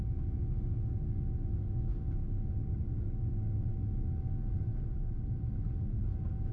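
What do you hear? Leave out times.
Boeing 777-300ER's GE90 turbofan engines at takeoff thrust, heard from inside the cabin: a loud, steady rumble with a constant fan hum over it.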